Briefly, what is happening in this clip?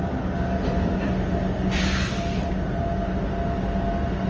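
CNC turn-mill machining center running: a steady machine hum with a couple of held tones, broken several times by short spells of hissing.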